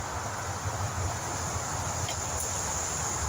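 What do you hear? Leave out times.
Outdoor ambience.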